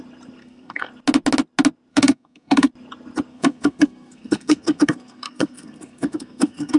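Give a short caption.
Bench chisel paring walnut by hand: a run of short scraping, crackling cuts as shavings lift off the wood.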